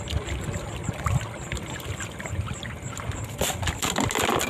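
Strong wind buffeting the microphone in a gusty low rumble, over water lapping. About three and a half seconds in comes a second-long burst of sharp crackling.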